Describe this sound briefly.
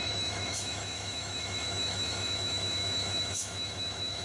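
EMD 16-710 two-stroke V16 diesel engine of a WDP-4D locomotive running steadily after start-up: an even, rhythmic low throb under a constant high whine.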